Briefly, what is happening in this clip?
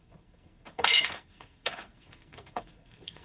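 Cordless drill driving screws into wooden wall battens in several short bursts, with knocks and handling noise in between.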